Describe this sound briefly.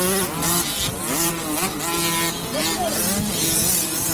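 Several small youth motocross bikes of the 50 cc and 65 cc classes running on a dirt track. Their engine notes overlap at different pitches and rise and fall as the riders rev and shift.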